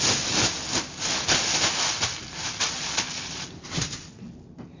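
A plush emoji pillow rubbing and brushing against the phone's microphone. It makes a dense, scratchy rustle of many quick strokes that dies away near the end.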